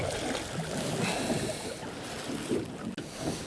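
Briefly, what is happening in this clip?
Wind buffeting the microphone and sea water lapping around a small open boat, with a few faint knocks.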